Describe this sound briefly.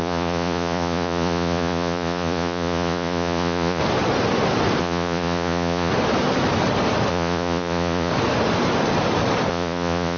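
Mountain stream rushing and splashing over granite boulders.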